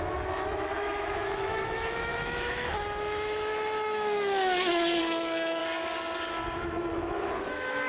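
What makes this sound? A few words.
race car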